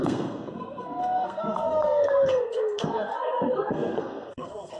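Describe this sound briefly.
Fireworks.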